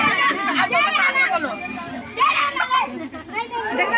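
Lively chatter of a group of women and children talking over one another in high voices. It eases off briefly past the middle, then picks up again.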